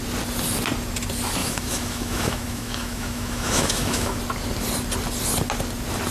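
Nail buffer rubbed against the edge of a shear blade, faint scratchy strokes polishing off the rough spots and nicks, with a few sharp clicks, one about half a second in and two near the end.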